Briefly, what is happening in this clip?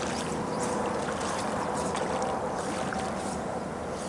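Wind and small waves lapping on open water, with many small splashy ticks and a faint steady hum underneath.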